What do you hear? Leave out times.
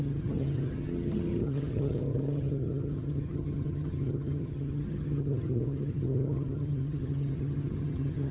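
Car engine running with a steady low rumble.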